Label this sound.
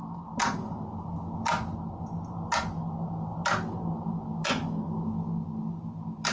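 slime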